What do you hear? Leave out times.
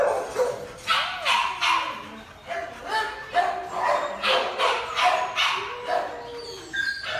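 Dogs in shelter kennels barking over and over, with many barks in quick succession throughout.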